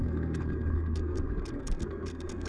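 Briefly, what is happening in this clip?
Riding noise picked up by a camera on a moving bicycle: a steady low rumble of wind and road with frequent small rattles and knocks from the bike.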